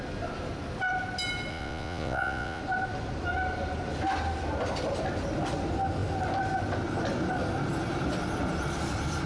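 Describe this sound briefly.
Electric street trams on a city track.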